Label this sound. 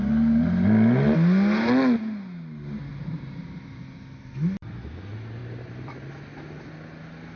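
sports car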